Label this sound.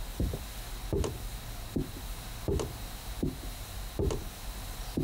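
footsteps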